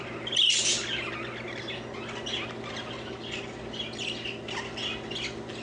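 Pet budgerigars chattering: one loud squawk about half a second in, then a run of short, high chirps.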